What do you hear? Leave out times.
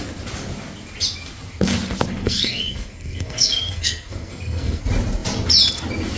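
Aviary finches and canaries calling with many short, sharp chirps that fall in pitch, scattered irregularly, with wings fluttering as birds flit about the flights.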